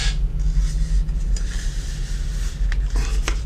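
Leather-sheathed kitchen knives being picked up and handled: a short rustle near the start, then a few light clicks and knocks, over a steady low hum.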